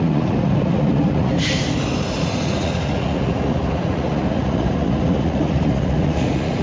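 Intermodal freight train rolling past at close range, its container cars rumbling steadily on the rails. A brief hiss comes about one and a half seconds in.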